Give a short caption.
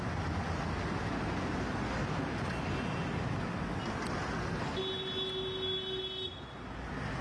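Street traffic noise, a steady hum of vehicles and street ambience.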